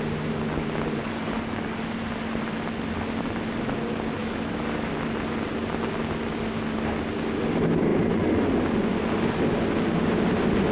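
Tugboat engine running steadily while pushing a barge, a low hum of even tones. About seven and a half seconds in it gives way to a louder, rougher rumble.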